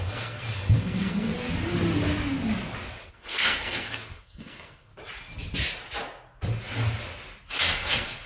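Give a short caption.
TapePro automatic drywall taper (bazooka) worked along a corner joint.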